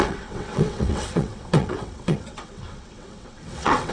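Kitchen knives tapping and knocking on a wooden cutting board and plate while ripe persimmons are cut: scattered short clicks, with one sharper knock near the end.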